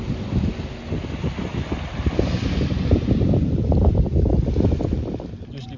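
Wind buffeting the microphone in uneven gusts, over the soft wash of a calm sea. The gusts are heaviest through the middle and ease off near the end.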